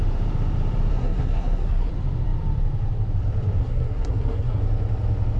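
Inside the cab, the Cummins 6.7 diesel of a 2012 Freightliner rollback tow truck runs steadily while driving, a constant low rumble. A single faint click comes about halfway through as a button on the overhead light-bar controller is pressed.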